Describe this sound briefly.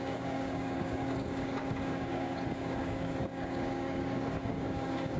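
Fishing boat's engine and deck machinery running with a steady droning hum, under a noisy wash of working sounds and irregular knocks as the net is hauled aboard.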